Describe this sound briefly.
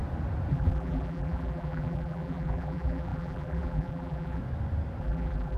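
Steady low rumble of road and engine noise inside a moving car's cabin in traffic.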